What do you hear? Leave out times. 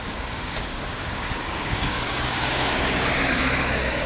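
Road traffic: a steady rumble of cars.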